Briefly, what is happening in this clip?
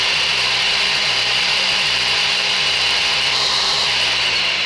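Corded Craftsman circular saw, a 13-amp model, running free with no cut, a steady high motor whine.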